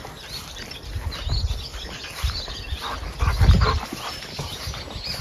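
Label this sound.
footsteps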